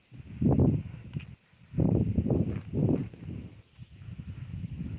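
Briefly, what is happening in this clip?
Footsteps and rustling through dry grass.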